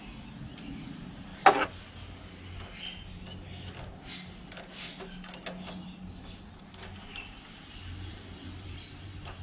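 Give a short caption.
Small spanners clicking and tapping on the throttle linkage of a Porsche flat-six individual throttle body kit as a linkage lock nut is tightened.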